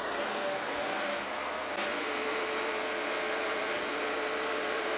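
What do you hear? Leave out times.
Bissell ProHeat 2x Revolution Pet Pro Plus carpet cleaner running steadily, its suction drawing through the hose and upholstery hand tool as it is worked over fabric.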